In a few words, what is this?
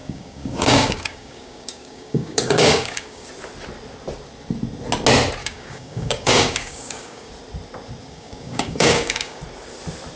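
knocking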